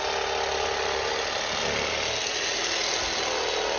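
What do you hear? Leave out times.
Electric carving knife running as it saws through a silverside roast beef, its buzz swelling and easing with each slice.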